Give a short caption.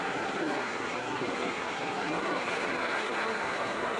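Stadler FLIRT electric multiple unit approaching and passing close at speed.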